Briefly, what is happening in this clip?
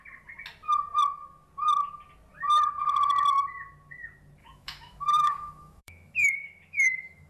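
White-rumped shama singing a varied, loud run of whistled phrases with short pauses between them.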